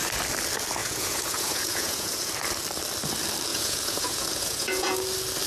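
Marinated jerk crawfish sizzling steadily as they cook over the heat, with scattered small crackles and pops.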